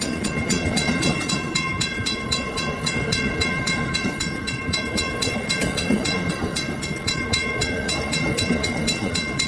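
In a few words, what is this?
train horn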